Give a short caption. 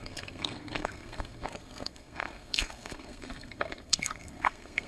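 Close-miked eating of mille crêpe cake: soft, wet chewing with many irregular sharp mouth clicks and smacks.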